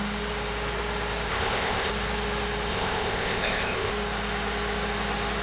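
Engine of the yellow crane or excavator hoisting a sandbag bucket, running steadily with a constant low rumble and a steady hum.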